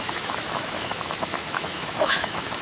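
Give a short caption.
Small open wood fire crackling with many small sharp pops under a boiling pot.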